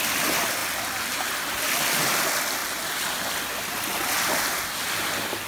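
Small waves lapping at a sandy shoreline, swelling and easing every second or two, with wind noise on the microphone.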